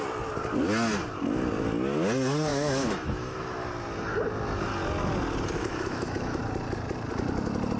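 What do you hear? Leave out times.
Off-road motorbike engine being ridden hard, its pitch rising and falling over and over as the rider opens and closes the throttle and shifts through the gears.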